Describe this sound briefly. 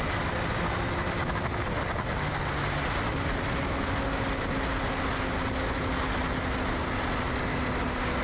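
Yamaha XSR900's three-cylinder engine under way, heard through heavy wind rush on the microphone.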